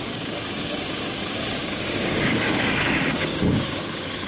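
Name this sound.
pickup truck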